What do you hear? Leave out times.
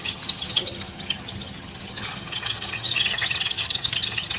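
Pomfret fish frying in shallow oil in a pan.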